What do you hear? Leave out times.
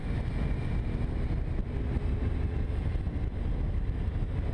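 Cruiser motorcycle engine running under way, heard from on the bike, with wind rushing over the microphone.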